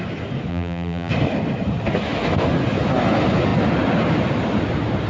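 Large waves breaking and washing up a sandy beach: a steady rush of surf that grows louder about one and a half seconds in as a wave breaks close by, with wind rumbling on the microphone.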